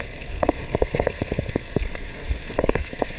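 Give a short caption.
Mountain bike clattering and rattling as it rides over a rough, rocky singletrail.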